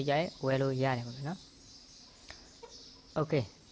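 A man talking in short low-pitched phrases, with a pause in the middle broken by a faint click about two and a half seconds in.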